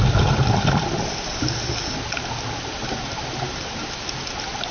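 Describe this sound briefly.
Scuba diver breathing through a regulator underwater.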